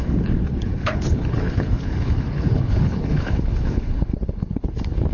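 Wind buffeting the camera microphone over the rumble of knobby mountain-bike tyres rolling fast down loose gravel singletrack, with a few sharp clicks and rattles from the Santa Cruz Megatower's frame and drivetrain.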